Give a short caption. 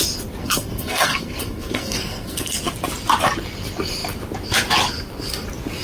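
Close-up eating sounds of a person chewing a McDonald's chicken nugget: scattered short wet mouth clicks.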